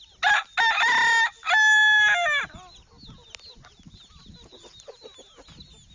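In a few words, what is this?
chicken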